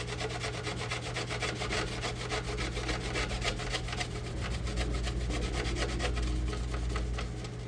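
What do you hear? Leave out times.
A cloth rag rubbing and wiping paint over a plastic armor piece, a continuous scuffing friction sound, with a steady low hum underneath.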